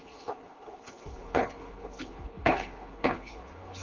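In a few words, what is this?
knife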